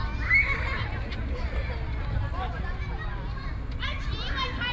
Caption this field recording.
Kids play area, Binaural recordings, Zoom H4n+ Soundman OKM II